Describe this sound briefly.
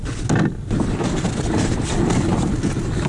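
Wind buffeting the microphone, a steady low rumble.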